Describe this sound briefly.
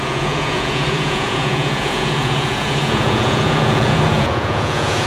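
Norfolk Southern diesel freight locomotives passing under load, a steady deep engine drone over the rumble of the train.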